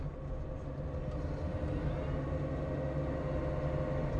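Bobcat E42 compact excavator's diesel engine running steadily under work, with a constant hydraulic whine over the low engine hum, heard from inside the cab.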